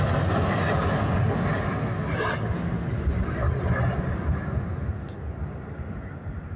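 Jet engines of an Airbus A320 at take-off thrust as the airliner climbs away. The noise fades steadily, losing its high hiss first and leaving a low rumble.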